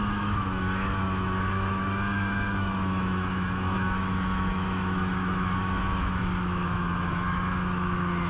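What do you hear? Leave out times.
Polaris snowmobile engine running steadily under way, its pitch wavering slightly up and down with the throttle, over a constant rushing noise.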